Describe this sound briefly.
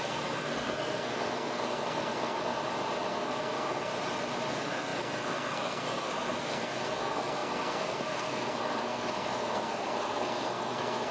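Ultralight aircraft's piston engine and propeller running steadily at cruise, heard from inside the cockpit as an even hum with several steady tones.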